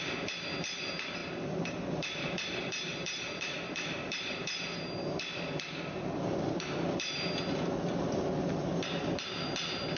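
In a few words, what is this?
hammer on anvil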